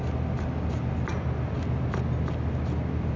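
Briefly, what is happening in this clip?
Chef's knife slicing green chillies into rings on a cutting board: quick, irregular knife taps in short runs with pauses between them. A steady low hum runs underneath.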